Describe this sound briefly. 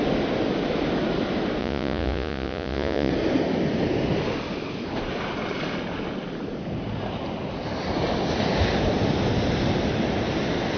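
Ocean surf breaking and washing up a sandy beach, a continuous rush that swells and eases as the waves come in, with wind buffeting the microphone.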